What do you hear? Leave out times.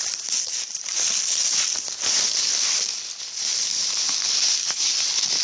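Close rustling and crackling with many small clicks as the camera is moved through low shrubs and leaves.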